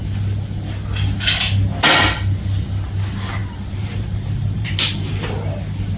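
Tent poles and nylon fabric being handled while pitching a dome shelter: swishes and rustling, with one sharp clack about one and a half seconds in, over a steady low hum.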